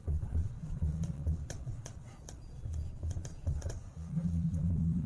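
A whiteboard duster wiping marker off a whiteboard: a quick, irregular run of short scuffs and taps over a low hum that gets steadier and louder near the end.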